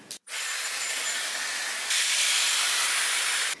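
Dyson Airwrap hair styler blowing on its highest fan and heat setting: a steady rushing hiss of air that gets louder about halfway and cuts off suddenly just before the end.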